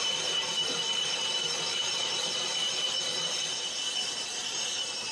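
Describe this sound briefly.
Metalworking machinery running steadily with a high-pitched metallic squeal made of several held tones over a grinding hiss.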